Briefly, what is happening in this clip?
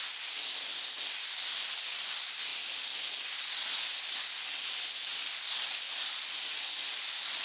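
Air spray gun hissing steadily as it sprays primer.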